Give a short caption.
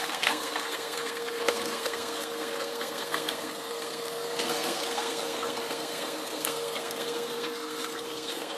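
Water trickling and splashing through a Desert Fox spiral gold wheel and its tub, over the steady hum of the wheel's small electric motor and pump.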